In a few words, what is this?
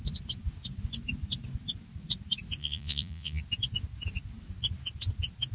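nestling bird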